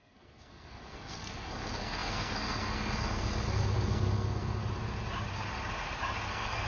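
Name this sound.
diesel train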